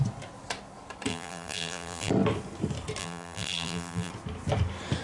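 Several sharp, irregular plastic clicks and knocks as Lego wheels are pushed onto a Lego truck's axles and the truck is handled on a wooden tabletop.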